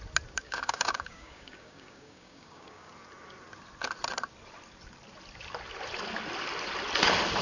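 African elephant moving through water: soft sloshing and trickling, with two brief clusters of sharp clicks, then the water noise builds into a loud splash near the end.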